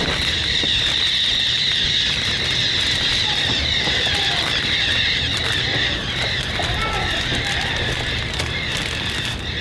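A steady high-pitched outdoor animal chorus, loudest a second or two in, with light rustling as a plastic bag is handled and tied around a fig branch.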